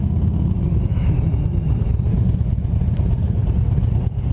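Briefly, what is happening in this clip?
Honda Gold Wing motorcycle engine running at low speed, a steady low hum heard from the rider's seat.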